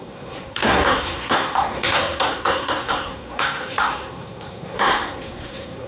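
Table tennis rally: a run of about a dozen sharp clicks as the celluloid-type ball strikes the rubber paddles and bounces on the table. It begins with the serve about a second in, the loudest click, and the last hit comes about five seconds in.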